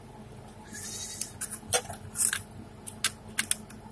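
Small clicks, taps and scrapes from handling a slim laptop DVD writer and working a small screwdriver against its plastic front bezel, scattered through the second half, after a brief rustle a little over half a second in.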